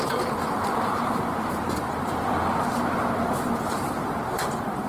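Aluminum dock frame being lowered onto sawhorses and set in place: two knocks right at the start and one sharp knock about four and a half seconds in, over steady background noise.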